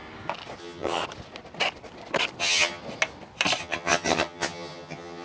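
A series of short, sharp metallic clicks and clinks, about a dozen, some with a brief high ring: hands working the sheet-metal casing and fittings of a small electric water heater.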